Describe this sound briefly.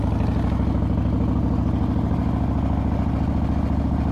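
Cruiser motorcycle engine running at low speed, steady and loud, with the throttle easing off and picking up again a few times as it rolls slowly along.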